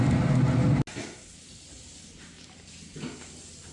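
Steady whirring hum of a pellet smoker running, which cuts off abruptly about a second in. Quiet indoor room tone follows, with one faint bump.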